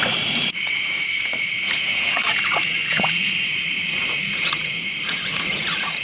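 Night insects calling in a steady, high-pitched chorus, its pitch shifting abruptly under a second in, with a few faint clicks.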